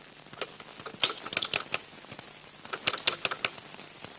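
Rotary desk telephone clicking in two bursts of quick clicks, its cradle hook switch pressed repeatedly: the line is dead and the phone is out of order.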